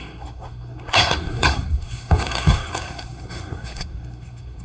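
Hand handling a charger plug and cable at an electric skateboard's battery pack: a few sharp clicks and knocks, two about a second in and two more a second later, with some rustling between them.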